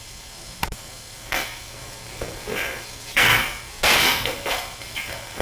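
Rustling and knocking from a person getting up and moving about, heard over a steady microphone hiss. A sharp click with a brief dropout comes about a second in, and the loudest bursts come twice, around three and a half and four seconds.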